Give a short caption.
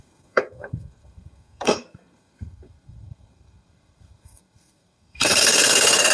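Pneumatic impact wrench working a riding-mower deck's blade nut to take the blade off: a few short blips.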